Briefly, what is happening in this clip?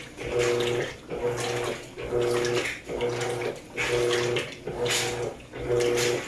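Electrolux top-loading washing machine agitating a soaked king-size blanket in a full tub, at high water level without turbo.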